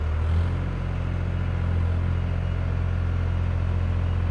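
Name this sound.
tractor engine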